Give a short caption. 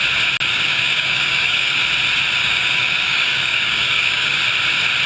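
Steady in-flight noise of an HH-60 Pave Hawk helicopter's twin turboshaft engines and rotors, picked up by a camera mounted outside the fuselage: an unchanging rushing hiss with a faint steady whine and a low hum beneath it.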